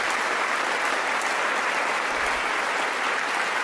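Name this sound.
applause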